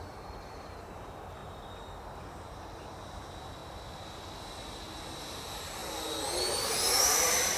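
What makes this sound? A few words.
RC jet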